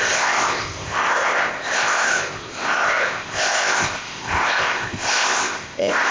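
Smith machine bar sliding along its steel guide rods during quick partial squats: a rasping rub that swells and fades about every 0.8 s, once on each down and up stroke.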